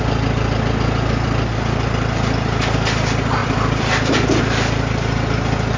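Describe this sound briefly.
Tractor engine idling steadily, with a few sharp clicks and knocks over it.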